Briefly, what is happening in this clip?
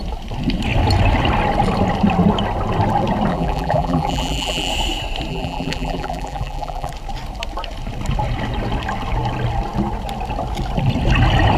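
Scuba diver breathing through a regulator underwater.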